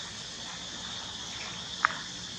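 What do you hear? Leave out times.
Insects droning steadily at one high pitch.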